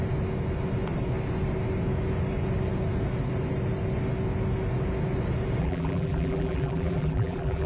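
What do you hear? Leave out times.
2008 Ford Mondeo's 2.4 litre engine held flat out near 6,000 rpm at about 220 km/h top speed, heard from inside the cabin: a loud, steady drone.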